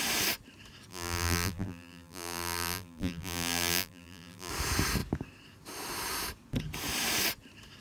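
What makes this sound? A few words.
cat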